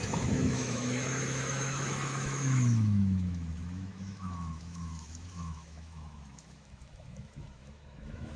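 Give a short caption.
Nissan Patrol GR Y61 engine revving hard as it climbs out of a river onto a muddy bank with its wheels spinning.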